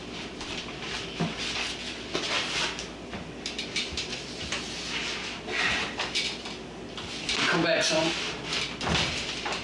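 Styrofoam packing foam rubbing and scraping as a large RC boat hull is lifted and set down onto a foam stand, with a few light knocks of handling.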